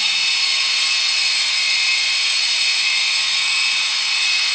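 Rotary polisher running steadily at speed with a high whine as its pad works compound over black car paint in the pre-polishing step after wet sanding. It cuts off abruptly right at the end.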